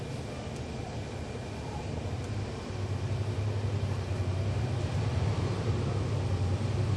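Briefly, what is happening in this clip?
Cummins ISL9 diesel engine of a NABI 40-SFW transit bus, heard from on board, running with a steady low drone.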